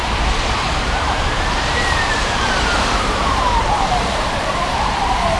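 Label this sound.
siren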